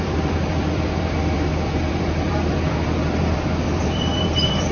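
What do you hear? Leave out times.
Steady low hum of workshop machinery with a couple of sharp knocks and a few short high beeps.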